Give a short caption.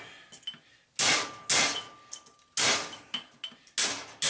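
Hammer blows on a cut-off railroad spike used as a punch, steel on steel, driving the copper winding out of an old golf cart battery charger.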